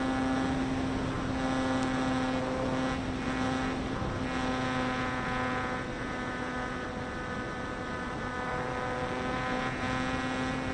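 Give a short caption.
Electric motor and propeller of a ParkZone Stinson Reliant RC plane running in flight, heard from a camera on the plane: a steady buzzing whine that wavers slightly in pitch, over a rush of noise.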